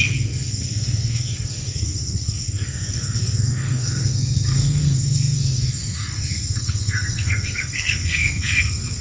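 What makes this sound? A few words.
birds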